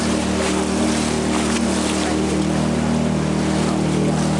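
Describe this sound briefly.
A boat's engine running at a steady pace, a low even hum.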